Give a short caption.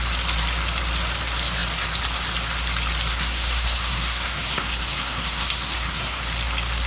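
Shrimp and sliced garlic sizzling in oil in a frying pan, a steady hiss.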